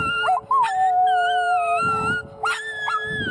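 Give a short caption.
Two miniature schnauzers howling in long, wavering calls, set off by a tornado warning siren that holds one steady tone underneath.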